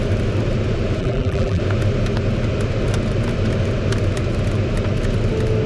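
Airflow rushing over a glider's canopy, heard inside the cockpit as a steady rush with a low rumble, with scattered faint ticks of raindrops striking the canopy. A steady single tone comes in near the end.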